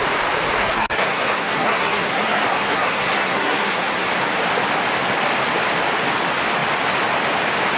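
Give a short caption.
Flowing water in several recordings joined by sudden cuts.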